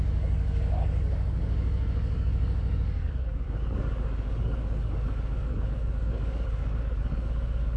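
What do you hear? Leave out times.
Cruiser motorcycle engine running with a steady low pulsing beat as the bike rides off at low speed.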